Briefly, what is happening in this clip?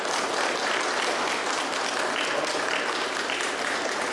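Wedding guests applauding: many hands clapping densely together.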